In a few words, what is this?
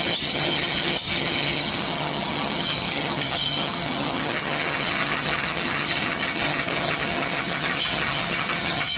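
factory machinery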